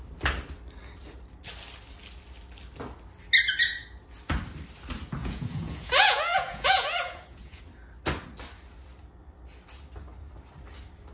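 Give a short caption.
Squeaky dog toys being chewed by a dachshund puppy: repeated bursts of high, rapidly pulsing squeaks.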